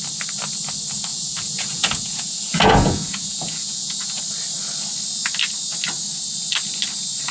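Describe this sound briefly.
Clicks, knocks and rustles of a truck's wiring harness being handled and pulled apart by hand.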